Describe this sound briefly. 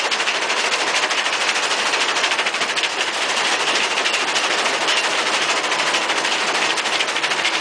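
Vibrating screening plant sorting crushed asphalt: chunks of asphalt rattling and clattering on the shaking steel wire-mesh screen deck in a loud, continuous, dense rattle.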